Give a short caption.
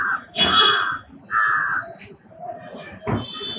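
A crow cawing.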